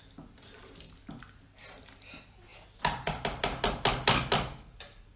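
A metal spoon knocking and scraping against a large steel stock pot while thick potato stew is stirred. A few soft clinks come first, then a quick run of loud knocks, several a second, for about two seconds near the middle.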